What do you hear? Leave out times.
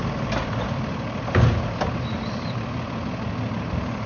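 Autocar garbage truck's engine running steadily as the truck pulls up and idles, with several short sharp hisses and clunks from its air brakes.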